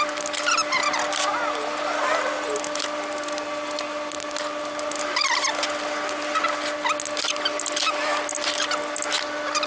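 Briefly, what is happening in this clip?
Hand tools at work on transmission pan bolts: scattered sharp wrench clicks and short squeaks as the bolts are tightened and torqued with a 6 mm Allen socket and an inch-pound torque wrench, over a steady hum.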